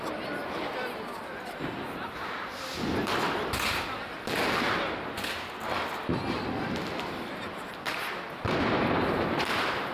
Stephansplatz, Vienna - New Year 2009 (schuettelgrat)
New Years Celebrations at Viennas Stephansplatz, Binaural Recording, Fireworks, People and the bell of St. Stephens Cathedral